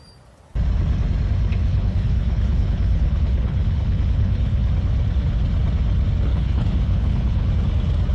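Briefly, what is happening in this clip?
Group of cruiser motorcycles riding along the road, heard from a bike-mounted camera.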